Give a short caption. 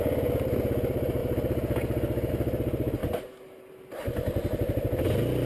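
Kawasaki KLR650 single-cylinder motorcycle engine running steadily while riding along a muddy trail.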